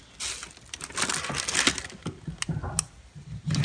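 Rustling handling noise with a few sharp clicks as a plug is fumbled into a wall outlet.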